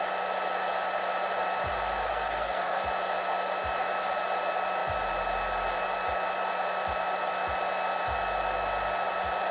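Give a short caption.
Handheld hair dryer running steadily with its nozzle attachment off, blowing into a plastic bottle. An even rush of air with a thin steady whine.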